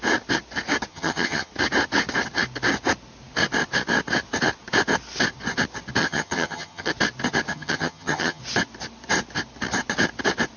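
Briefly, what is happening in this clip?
Fountain pen's metal nib scratching faintly across paper, writing Korean characters in a steady run of short, quick strokes.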